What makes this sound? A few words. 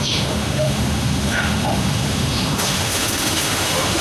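bird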